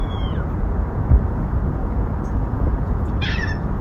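Tabby cat meowing twice in greeting as people come home: one long arching meow at the start and a short one near the end. A soft low thump about one and a half seconds in.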